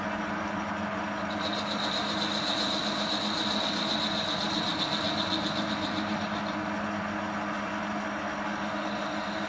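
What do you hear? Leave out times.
Small Chinese bench lathe (CQ9325) running unloaded, a steady motor-and-gearbox hum with a few fixed tones.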